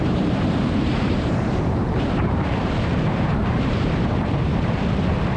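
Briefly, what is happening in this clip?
Suzuki DR650 RSE's single-cylinder four-stroke engine running steadily under way, mixed with wind rush on the microphone.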